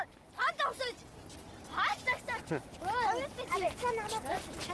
Ulan Bator, children in front of Genghis Khan, recorded by VJ Rhaps